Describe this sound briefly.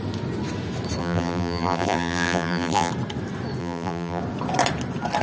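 German Shepherd chewing raw chicken legs.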